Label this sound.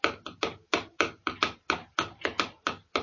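toy pot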